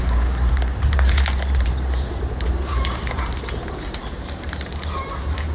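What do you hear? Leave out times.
Rustling and crackling of dry grass and weeds as two kittens wrestle and roll on a wooden board, over a steady low rumble.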